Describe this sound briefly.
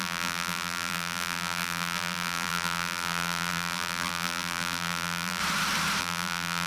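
Piper PA-18-150 Super Cub floatplane's engine and propeller droning steadily in flight.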